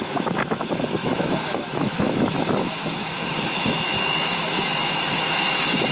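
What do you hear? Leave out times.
Airbus A320 jet engines running at taxi power as the airliner taxis in toward the gate: a steady jet whine with a high, held tone over a broad rush. It grows slightly louder as the aircraft comes closer.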